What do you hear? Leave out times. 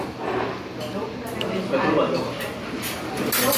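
Restaurant clatter: dishes and metal spoons clinking in short sharp knocks throughout, over people's voices talking and a brief laugh.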